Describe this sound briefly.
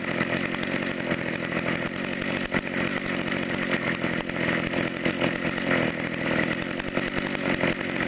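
Mitsubishi TL261 brush cutter's small two-stroke engine running steadily.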